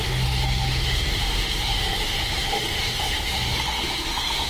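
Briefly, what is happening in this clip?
Cold tap water running steadily into a small metal saucepan of hard-boiled eggs in a stainless steel sink, splashing and overflowing, to cool the eggs straight after boiling.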